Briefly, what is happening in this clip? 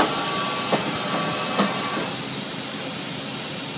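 Automatic pallet changer of a Makino MC65 horizontal machining center cycling. A sharp click.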